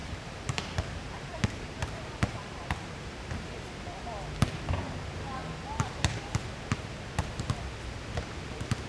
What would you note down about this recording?
in the basketball court next to the stream, Zoom H4n + Rode NT4